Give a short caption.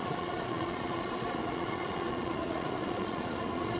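c2c Class 357 electric multiple unit passing at speed: wheels running on the rails with a steady high whine.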